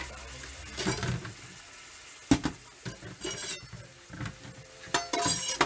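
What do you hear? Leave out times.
Pots, pans and metal utensils clanking and clinking in a series of knocks.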